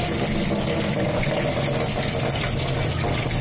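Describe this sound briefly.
Kitchen tap running steadily into a stainless steel sink while hot rice-cooking water is poured from a pot through a steel colander, splashing into the sink.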